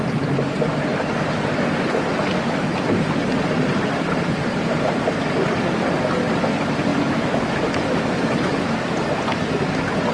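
Small boat's motor running steadily under an even rushing noise of water and wind.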